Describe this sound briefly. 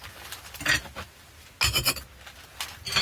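Cast-iron wood-stove parts (grate, hob plate and its rings) clinking and knocking against each other and the brickwork as they are handled and set in place.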